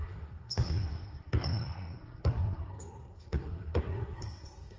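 A basketball being dribbled on a gym's hardwood court: slow, echoing bounces about once a second. Short, high sneaker squeaks on the floor come between them.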